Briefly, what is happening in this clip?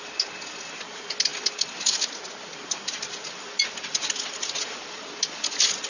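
Irregular small taps, clicks and rustles of hands and a paintbrush working gouache paint onto a strip of cotton fabric on a plastic sheet, over a faint steady hum.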